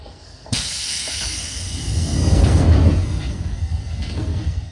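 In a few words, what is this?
train air system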